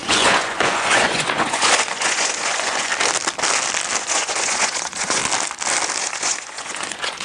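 Clear plastic packaging bag around a softbox diffuser cloth crinkling and rustling continuously as it is handled and turned over in the hands.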